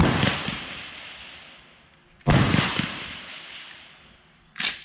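Rifle shots on a highpower rifle range: a loud shot right at the start and another about two and a half seconds later, each ringing out and dying away over about two seconds, then a fainter, shorter shot near the end.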